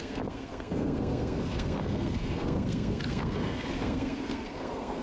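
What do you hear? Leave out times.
Mountain bike riding fast down a dirt singletrack: tyres rolling over loose, sandy dirt with wind rushing over the microphone and the bike rattling and knocking over bumps.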